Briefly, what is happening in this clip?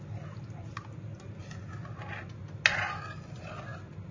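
Semolina halwa cooking in water in a metal kadai on a gas stove: a steady low rumble under a wooden spoon stirring and scraping the pan, with scattered light clicks.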